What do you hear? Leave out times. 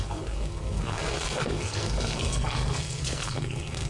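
Footsteps in rubber boots through wet forest undergrowth: irregular crackles and snaps of brush and twigs.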